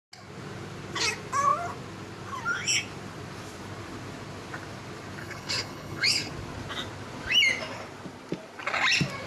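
African grey parrot making a string of short chirping, whining calls, several gliding up in pitch, with a pause of a couple of seconds early on between them.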